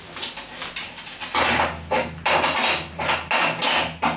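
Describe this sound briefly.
Wrench tightening the nuts under a table saw's front rail.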